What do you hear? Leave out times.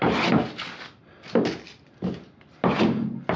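Wooden-bodied hand plane shaving a European beech board to flatten it, each push a rasping swish.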